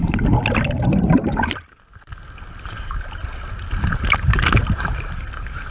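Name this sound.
water bubbles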